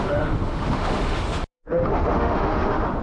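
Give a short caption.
Rushing whitewater and wind buffeting the microphone of a camera on a raft running river rapids.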